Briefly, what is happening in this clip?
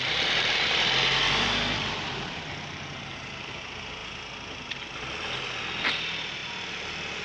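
A car passing on the street.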